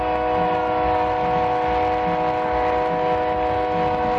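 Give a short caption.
A loud, steady chord of several held horn-like tones over the noise of a packed football stadium, with a faint regular beat low underneath.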